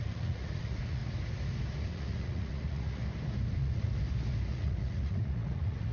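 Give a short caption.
Steady car-cabin noise from driving through standing floodwater: a low engine and road rumble with the wash of water thrown up by the tyres.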